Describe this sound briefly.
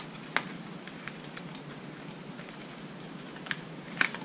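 Scattered soft clicks and paper crackles as small die-cut pieces are pushed out of a cut paper sheet by hand, irregular and a dozen or so in all.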